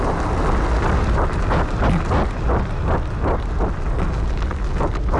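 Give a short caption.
Wind buffeting the microphone with a steady low rumble while an electric scooter rides over rough forest ground, with many short knocks and rattles from the bumps.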